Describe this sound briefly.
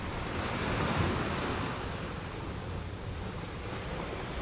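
Ocean waves breaking on a shore over a steady low rush of surf.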